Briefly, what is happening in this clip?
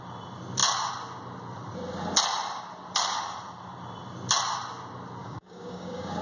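Handgun fired into the air.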